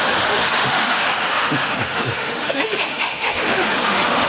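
Studio audience laughing, a dense continuous crowd laugh in response to a joke's punchline.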